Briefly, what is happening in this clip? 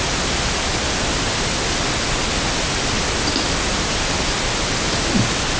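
Steady hiss of recording noise.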